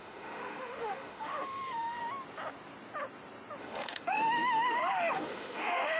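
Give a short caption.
Newborn corgi puppies squeaking and whimpering in many short, wavering cries.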